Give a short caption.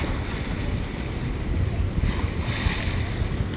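Water rushing and splashing along the hull of a sailboat under sail.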